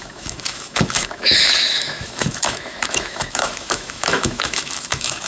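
Sticky slime mixed with fishbowl beads being squeezed and pulled in the hands, making irregular sharp clicks and pops, with a short rasp about one and a half seconds in.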